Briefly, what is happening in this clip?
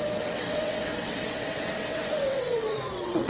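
Small handheld vacuum cleaner running.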